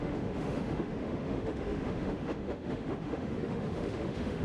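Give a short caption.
Loaded coke train of open-top hopper cars passing close at speed: a continuous rumble and clatter of steel wheels on the rails.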